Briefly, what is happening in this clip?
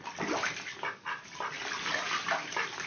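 A Cayuga duck bathing in a bathtub, splashing the water in irregular bursts as it dips and shakes its head.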